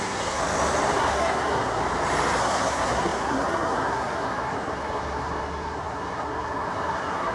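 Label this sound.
level crossing bell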